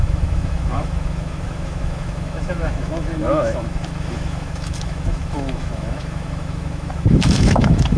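Wind buffeting the microphone, a steady low rumble, with distant men's voices talking faintly now and then. Near the end the rumble swells into a louder burst with crackle.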